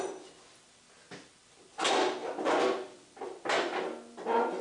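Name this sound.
tractor body panel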